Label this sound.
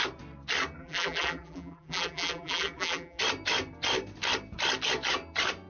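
impact wrench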